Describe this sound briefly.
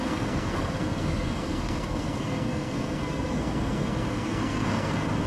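Oil sizzling and bubbling as samosas deep-fry in a large iron kadai, over a steady low rumble.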